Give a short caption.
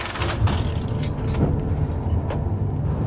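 Railway track-laying machinery running: a steady engine rumble with a few sharp metallic knocks spread through it.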